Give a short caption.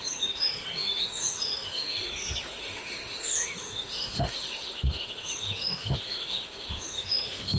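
Kitchen knife chopping on a wooden board through onion, tomato and coriander.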